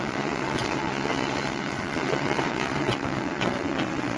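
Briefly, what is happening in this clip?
Komatsu PC130 crawler excavator's diesel engine running steadily.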